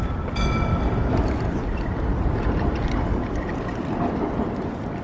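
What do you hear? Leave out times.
City street traffic, a steady rumble of passing vehicles that swells and fades.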